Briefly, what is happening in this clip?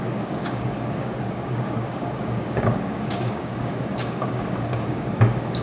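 A steady low room hum with a few scattered small clicks and smacks from a man chewing lemon slices and handling the pieces on a plate.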